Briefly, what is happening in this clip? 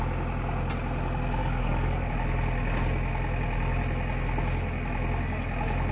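JCB backhoe loader's diesel engine running steadily, with a few short knocks and scrapes of soil being dumped and spread with hand hoes.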